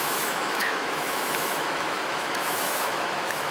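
A steady, even hiss-like noise with no strokes or rhythm in it.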